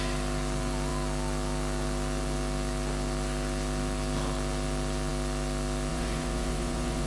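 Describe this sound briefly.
Steady electrical mains hum, a low buzz with many evenly spaced overtones, likely from the hall's sound system between speakers. A few faint, brief sounds from the hall rise slightly above it.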